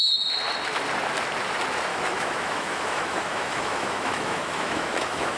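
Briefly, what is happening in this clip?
Water polo referee's whistle.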